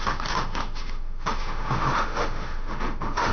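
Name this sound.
card pack wrapper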